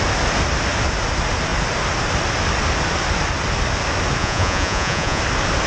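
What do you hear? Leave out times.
Small 8 kg-thrust turbojet engine of a model jet aircraft running, heard from a camera on the airframe: a steady rushing roar mixed with airflow noise.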